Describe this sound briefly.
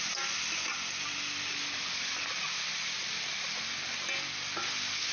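Steel spatula scraping and clinking against a metal wok as squid rings in chili paste are stir-fried.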